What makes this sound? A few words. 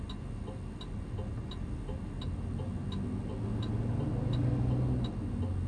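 turn signal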